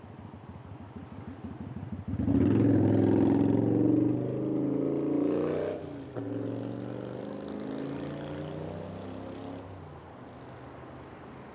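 A car engine accelerating close by. It comes in suddenly about two seconds in and is loudest for a few seconds, then its pitch slowly falls as it fades.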